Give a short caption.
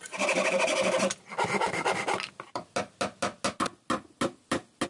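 A hand saw cutting through a wooden plank in several bursts of quick rasping strokes.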